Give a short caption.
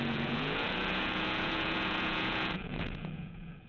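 Supercharged alcohol-burning engine of a fuel altered drag car idling, heard from inside its open cockpit.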